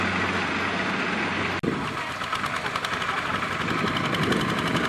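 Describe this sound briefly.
Kubota two-wheel power tiller's single-cylinder diesel engine running under load, pulling a trailer heavy with rice sacks.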